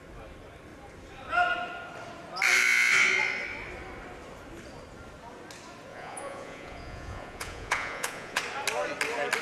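Gym scoreboard horn sounding once for about a second, some two and a half seconds in, just after a brief pitched call. Near the end a basketball is bounced on the hardwood floor, about three bounces a second.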